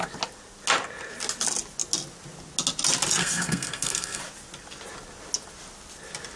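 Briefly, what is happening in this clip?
A temperature probe stirred around in a plastic beaker of microwave-heated water, knocking and clinking against the beaker's sides.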